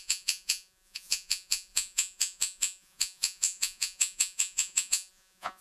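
Two paintbrush handles tapping together in quick runs of sharp clicks, about six a second, broken by two short pauses: a brush loaded with watered-down white gouache is struck against another brush to splatter paint onto the paper.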